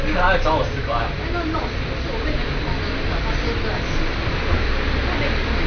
Neihu District, Taipei - Neihu Line (Taipei Metro)
from Xihu Station to Huzhou Station, Binaural recordings, Sony PCM D50 + Soundman OKM II
31 October 2013, ~17:00